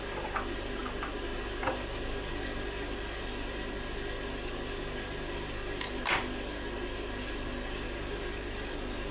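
Steady hum of an industrial sewing machine's motor left running while the fabric is handled, with a few light clicks and one sharp click about six seconds in.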